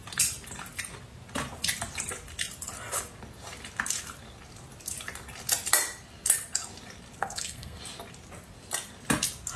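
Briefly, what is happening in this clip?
Close-up eating sounds: irregular sharp clicks of chopsticks against a metal bowl and plate, mixed with wet chewing and slurping of braised fish.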